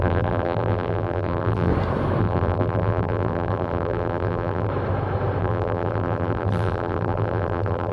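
The bus's Detroit Diesel 6-71 two-stroke inline-six running with a steady low hum, heard from inside the bus at an open window. There are two brief high hisses, about one and a half seconds in and about six and a half seconds in.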